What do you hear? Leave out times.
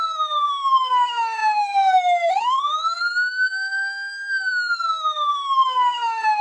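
Police siren wailing: a quick rise to a high pitch, a brief hold.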